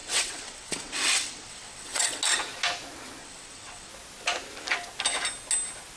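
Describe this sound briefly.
Scattered light metallic clicks, taps and clinks of homemade steel fixture clamps being set into the holes of a perforated welding table and tightened against the jig rails, a few taps ringing briefly.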